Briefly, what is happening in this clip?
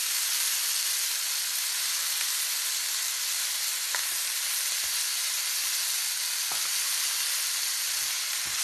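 Chicken pieces and sliced onions sizzling steadily in hot oil in a frying pan as they brown, stirred with a wooden spatula that knocks sharply against the pan a few times.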